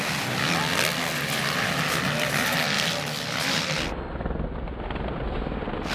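Several MX1 motocross bikes racing past at full throttle, their engines overlapping. About three and a half seconds in, the sound turns dull and deep for around two seconds, with the high end cut away, and then the full engine sound comes back.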